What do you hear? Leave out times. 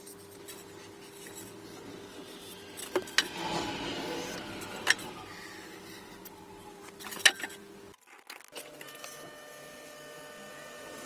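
A foam block being handled and marked on a wooden board.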